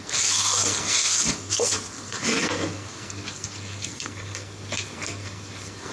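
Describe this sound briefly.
Grapevine cuttings wrapped in grafting film being handled and set into a bottle among others, rustling and knocking against each other and the bottle.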